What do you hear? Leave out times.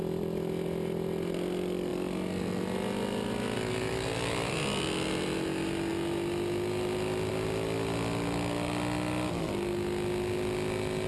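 Aermacchi Ala d'Oro 350's single-cylinder four-stroke racing engine at speed, heard from onboard the bike. Its pitch climbs as it revs out and drops back at each gear change, several times over, with wind rush over the microphone throughout.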